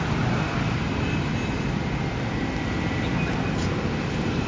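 Steady rumble of road traffic, with no single distinct event.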